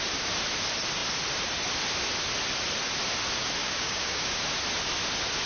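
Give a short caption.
Steady static hiss, even and unchanging, with no engine note or splashing standing out from it.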